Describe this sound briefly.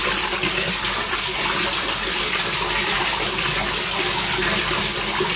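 Steady rushing of running water, with the scraping of a bait block rubbed on a hand-held metal grater over a steel bowl.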